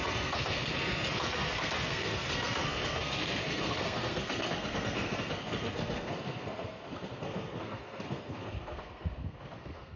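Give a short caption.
Rapid Marine Liner electric multiple-unit train approaching and passing close by, its wheels clattering in a rhythm over the rail joints.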